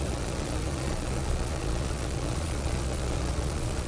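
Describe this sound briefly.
Two short blasts of hissing air or spray.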